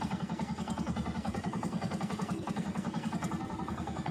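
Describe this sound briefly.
Small outrigger boat's engine running steadily while the boat is underway, a continuous motor hum with a fast, even firing pulse.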